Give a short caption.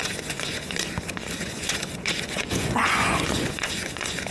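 Banknotes being flicked through one by one in fast hand-counting.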